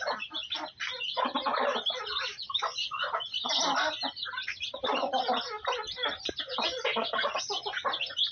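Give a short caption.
Flock of free-range chickens clucking continually while they feed, many short irregular calls overlapping.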